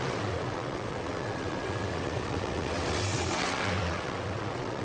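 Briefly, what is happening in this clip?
Nissan Titan's 5.6-litre V8 revving repeatedly under throttle over a loud rushing noise.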